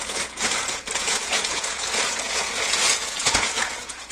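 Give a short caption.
Clear plastic bag crinkling and rustling as parts are handled.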